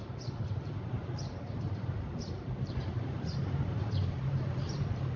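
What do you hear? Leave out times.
Low steady rumble of a vehicle engine running.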